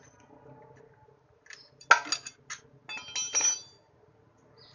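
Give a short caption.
A metal wrench clinking and clicking on the bolt of a motorcycle's kick-starter pedal as the bolt is worked loose. The sharp knocks are scattered.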